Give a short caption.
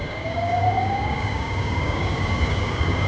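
An electric train pulls away from the platform, its motor whine rising in pitch as it accelerates over a rolling rumble.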